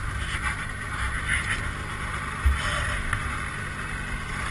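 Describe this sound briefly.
Irregular rustling and dull thumps as a rider struggles with a snowmobile stuck in deep snow, picked up close by a helmet-mounted camera.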